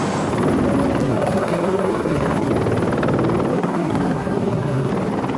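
Eurocopter AS350 Écureuil single-engine helicopter lifting off and flying away, its rotor beating steadily over a thin high turbine whine.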